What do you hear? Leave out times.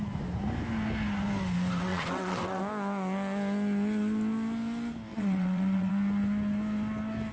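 Peugeot 306 S16 rally car's four-cylinder engine held at high revs on a rally stage, its pitch climbing slowly.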